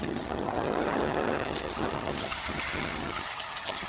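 Wind buffeting the microphone in uneven gusts, heard as a rushing noise with repeated low thumps.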